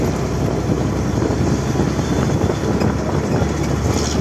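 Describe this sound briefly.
A bus engine and road noise heard from inside the moving bus's cabin with its windows open.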